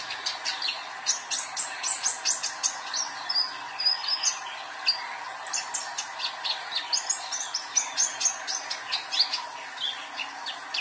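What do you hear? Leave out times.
Young male olive-backed sunbird singing hard and continuously: a fast, unbroken run of high, sharp chirps and trilled phrases. A steady background hiss runs underneath.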